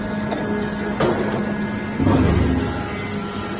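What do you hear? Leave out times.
Hydraulic briquetting press for stainless steel chips running: its hydraulic power unit hums steadily.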